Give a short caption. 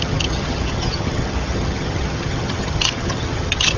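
Kitchen scissors snipping through the small backbone of a pale chub (oikawa): a string of faint, sharp, irregularly spaced snips.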